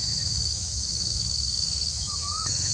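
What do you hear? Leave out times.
A steady, high-pitched chorus of insects shrilling, with a few short bird chirps and a low rumble underneath.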